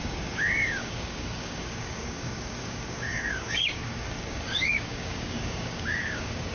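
Cockatiels calling in an aviary: about six short whistled calls, each rising and falling in pitch, spaced a second or so apart, with the loudest about three and a half seconds in. A steady low background noise runs underneath.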